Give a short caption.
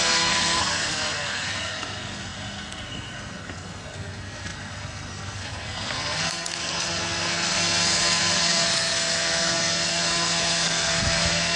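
An engine running steadily.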